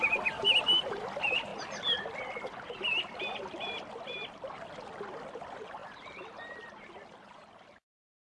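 Small birds chirping in short calls and quick two-note phrases over a steady background hiss. The sound fades gradually and cuts to silence about seven and a half seconds in.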